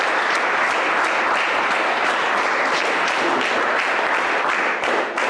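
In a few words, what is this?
applause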